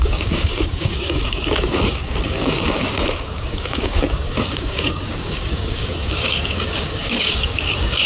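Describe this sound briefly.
Irregular rustling and crackling of dry leaf litter and brush being stepped on and handled.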